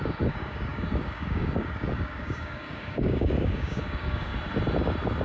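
Twin turbofan engines of a Boeing 767-300 freighter at power on its takeoff roll: a low, crackling rumble with thin steady whine tones above it, swelling louder about three seconds in.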